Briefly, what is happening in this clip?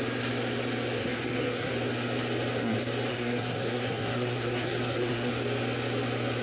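Ventilation fan running with a steady, unchanging hum and a low drone.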